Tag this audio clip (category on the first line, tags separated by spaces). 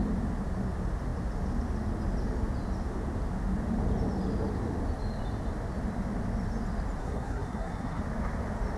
Soundscapes > Nature
phenological-recording field-recording alice-holt-forest raspberry-pi natural-soundscape soundscape nature meadow